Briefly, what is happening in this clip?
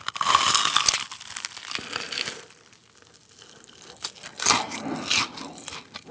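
Crunchy bites and chewing of a freshly deep-fried, cheese-filled rolled pork cutlet, its fried breadcrumb crust crackling, picked up close.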